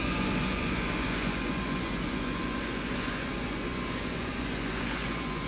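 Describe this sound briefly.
Industrial popcorn machine and its perforated drum sieve running. The noise is a steady machine hum with a thin whine and hiss over it.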